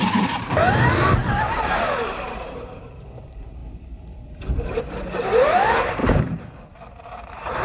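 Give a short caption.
Radio-controlled monster truck's electric motor whining, rising and falling in pitch again and again as the throttle is blipped and released, with drivetrain and tyre noise on loose dirt.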